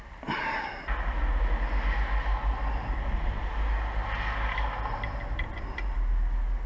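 Rumbling handling noise from a chest-worn camera as the wearer leans and moves over a workbench, with a brief scrape just under half a second in and a few light clicks of small parts being handled around the middle.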